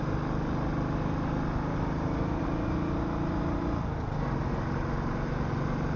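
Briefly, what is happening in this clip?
Motorcycle engine running on the move, its note rising and falling with throttle and gear changes.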